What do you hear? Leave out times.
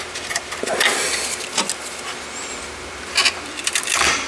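Freshly printed PLA parts being pried and pulled off a 3D printer's taped build plate and handled: scattered light clicks, scrapes and taps.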